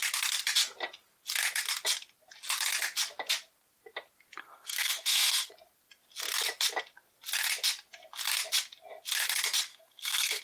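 Plastic wind-up knob on a toy blaster ratcheting as it is twisted, a short burst of rapid clicks about once a second. The blaster has a wind-up motor that is meant to make its barrels pulse in and out.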